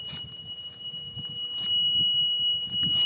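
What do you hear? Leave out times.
Golf cart backup alarm sounding one steady, unbroken high-pitched tone, with low rumbling noise beneath it.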